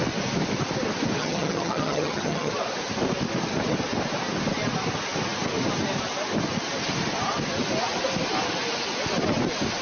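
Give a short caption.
Ocean surf breaking on a rocky shore, a steady wash of water, with wind blowing on the microphone and voices of people in the background.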